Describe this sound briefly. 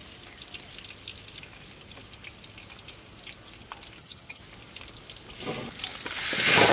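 Potato fries sizzling in hot oil in an iron kadai, a low patter of small crackles.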